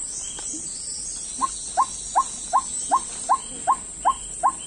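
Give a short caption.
White-breasted waterhen calls.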